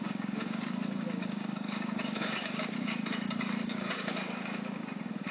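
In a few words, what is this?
farm machine engine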